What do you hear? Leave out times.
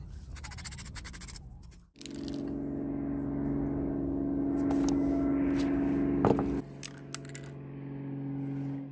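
A pointed metal tool scraping masking tape off a metal curling-iron part, in quick scratchy strokes.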